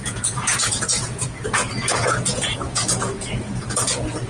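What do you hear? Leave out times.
Typing on laptop keyboards: quick, irregular key clicks from two people, over a steady low hum.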